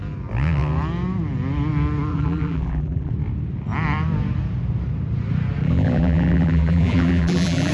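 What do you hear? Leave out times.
Yamaha YZ250 two-stroke motocross bike ridden hard. The engine note climbs under throttle and drops back again and again as the rider shifts and rolls off.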